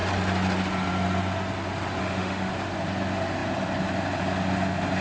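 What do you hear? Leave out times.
Kubota DC70 Plus rice combine harvester running while it cuts and threshes a rice crop.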